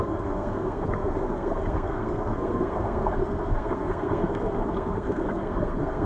Utena 28146, Lithuania, under the bridge
When winter is real winter! Small rivers and streamlets are entwined in ice. There is some little opening just under the passenger's bridge. Dougle recording: first part - omni mics, the second part - omni with geophone on ice.